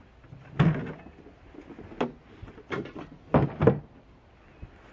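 Hood of an old snowmobile being handled and lifted off: a series of clunks and knocks, the loudest about half a second in and a close pair around three and a half seconds in.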